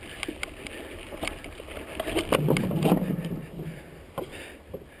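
Mountain bike rolling over a rocky dirt trail, heard through a handlebar-mounted camera: tyre noise with frequent clicks and knocks from the bike rattling over the bumps. About two and a half seconds in there is a brief low drone lasting about a second and a half.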